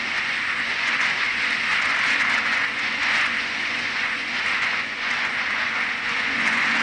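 Yamaha WR250 dirt bike's single-cylinder four-stroke engine running steadily under way, heard from a helmet camera with heavy wind rush over it. The engine note strengthens briefly near the end.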